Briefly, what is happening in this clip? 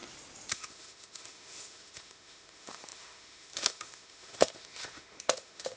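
Irregular sharp snaps and crackles of dry twigs in a newly lit kindling fire as it is tended.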